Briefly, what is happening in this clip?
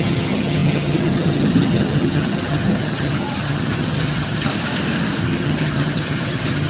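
Heavy rain mixed with small hailstones falling on roofs and pavement, a dense, steady hiss with scattered ticks of impacts.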